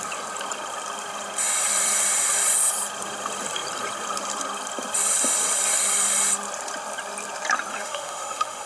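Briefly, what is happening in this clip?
Underwater sound of scuba diving.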